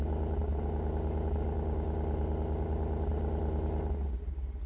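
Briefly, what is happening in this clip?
Chevy Suburban V8 exhaust running with a cylinder 1 misfire, a steady low uneven 'bup, bup, bup' pulse.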